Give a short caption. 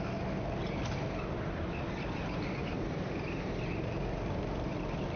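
A Dino 6.5 hp rental kart engine running flat out in a race, heard onboard. Its note keeps rising and falling as the driver works the throttle around the lap.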